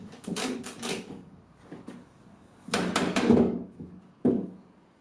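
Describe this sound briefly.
A rubber mallet tapping in quick runs of blows on the top rail of an old wooden spindle frame, knocking the rail loose from the turned spindles' dowel ends.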